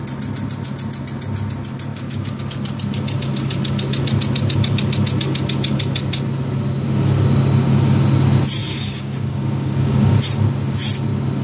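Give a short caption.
Small homemade model steam engine running fast, with a rapid, even beat of exhaust puffs.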